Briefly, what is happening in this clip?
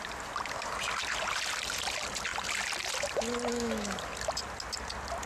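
Water splashing and trickling as a large freshwater mussel is dipped and rinsed in a shallow stream.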